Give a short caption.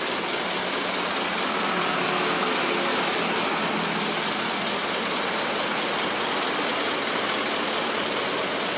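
Mitsubishi Fuso tractor head's 8M20 V8 diesel engine idling steadily.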